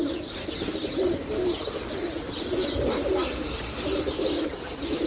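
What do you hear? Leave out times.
Domestic pigeons cooing continuously in a loft, several birds overlapping.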